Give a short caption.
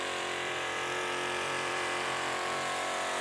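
Mini modified pulling tractor's supercharged engine running flat out under load, a dense, steady howl whose pitch sags slowly as it drags the sled.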